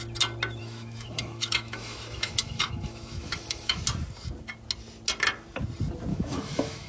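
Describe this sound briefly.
Wrench working the bolts and fittings on a tractor's hydraulic remote valve.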